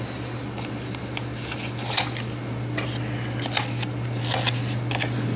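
Paper stickers being handled over a planner page: a few short, sharp clicks and snips, the clearest about two seconds in and again around four and five seconds, over a low steady hum.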